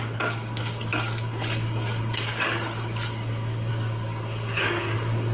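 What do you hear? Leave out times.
A wooden spatula stirring urad dal in hot ghee in a non-stick kadai, knocking and scraping against the pan several times, with a light sizzle, over a steady low hum.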